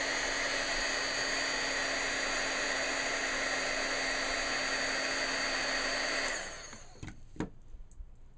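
Craft embossing heat gun running steadily, a fan rush with a low motor hum, blowing hot air to melt the embossing coating on a chipboard piece. It switches off about six and a half seconds in, the hum dropping as the motor winds down, and a couple of light knocks follow.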